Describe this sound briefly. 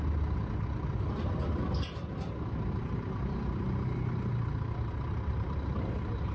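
A diesel engine running steadily with a low hum.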